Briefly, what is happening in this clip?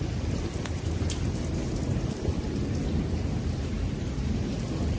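Steady rain falling, with a constant low rumble under it and faint scattered drop ticks.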